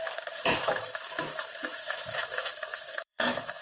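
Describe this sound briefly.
Slotted steel ladle stirring, scraping and clinking against a steel kadai as fried soya chunks are turned through thick sauce, over a faint sizzle.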